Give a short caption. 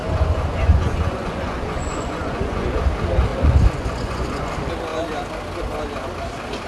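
Street ambience.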